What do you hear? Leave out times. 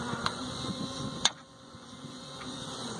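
Sharp metallic clicks of a throttle linkage and its cable clip being handled and worked loose.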